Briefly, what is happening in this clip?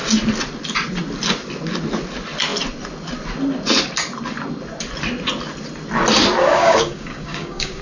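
A person slurping and chewing spicy instant noodles: short, sharp wet slurps and mouth sounds at irregular intervals.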